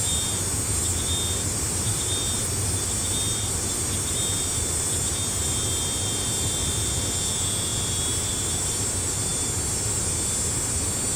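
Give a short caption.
Insects calling: a steady, high-pitched buzzing chorus.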